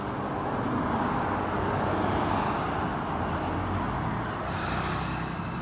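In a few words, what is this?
truck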